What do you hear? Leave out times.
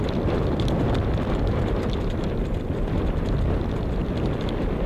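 Steady, heavy wind buffeting on the microphone of a camera riding a moving sled-dog rig, with a few sharp knocks as the rig jolts.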